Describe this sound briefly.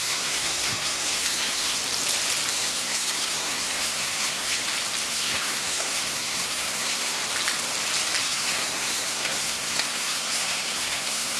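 Steady heavy rain falling on a wet paved street, a continuous hiss of falling rain and splashing drops.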